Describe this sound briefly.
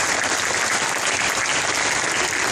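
Audience applauding: dense, sustained clapping at a steady level.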